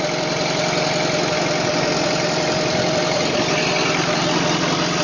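Honda four-cylinder engine idling steadily, with a thin steady whine over the running.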